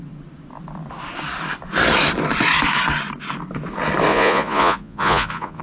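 A cardboard box being turned over in the hands, rasping and scraping against the fingers in several bursts. The loudest stretch comes about two seconds in, with a short sharp scrape near the end.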